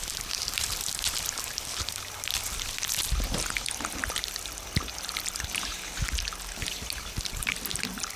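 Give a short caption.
Water trickling and dripping, with many small irregular drips and splashes over a soft running-water background.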